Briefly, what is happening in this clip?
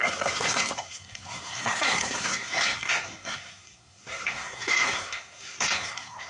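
Short cut firewood logs clattering and knocking against each other as they are piled into a metal stacking frame, in four bursts of knocks, the first the longest.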